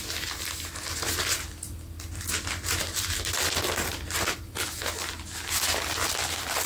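Packaging of a pack of microfiber washcloths crinkling and tearing as it is pulled open by hand, in irregular rustles, the loudest about halfway through.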